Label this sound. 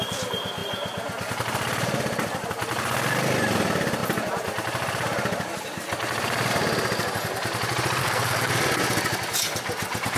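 motorcycle engine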